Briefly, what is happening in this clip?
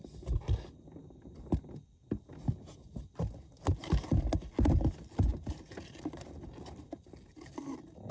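Rulers knocking and scraping inside a small elevator shaft as they fish for a fallen string.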